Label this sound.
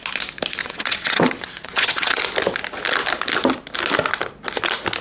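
piping bag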